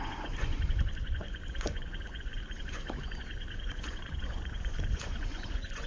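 Wind buffeting the microphone, a heavy uneven rumble, over a steady, fast-pulsing high chorus of calling animals, with scattered light clicks.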